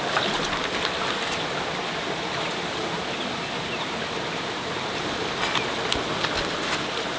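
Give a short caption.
River water running steadily.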